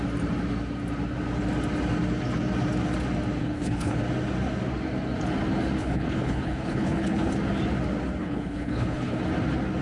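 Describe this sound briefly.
A vehicle engine running steadily, a low rumble with a constant hum.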